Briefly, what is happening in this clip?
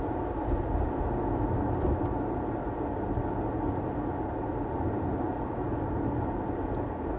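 Car driving on a road: steady tyre and road rumble, with a few brief low bumps.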